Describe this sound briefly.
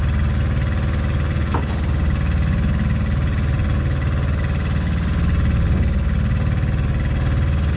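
Fishing boat's engine running steadily.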